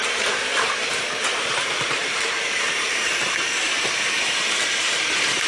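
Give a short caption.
Battery-powered Plarail Thomas & Friends toy trains running on plastic track: a steady whir of their small motors and wheels.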